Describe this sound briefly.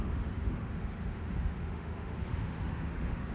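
Wind gusting on the microphone, a low uneven rumble, over the steady hiss of road traffic going by.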